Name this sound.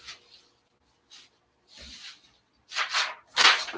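rustling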